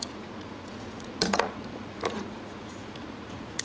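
Fishing line and its spool being handled on a tabletop: a couple of short knocks and rustles about halfway through and a single click near the end, over a steady low hum.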